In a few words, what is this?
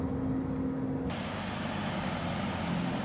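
aircraft engine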